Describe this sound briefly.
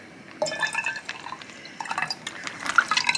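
Cooking liquid dripping and trickling from a plastic sous vide bag into a glass jar already partly full of liquid, in two spells of drips.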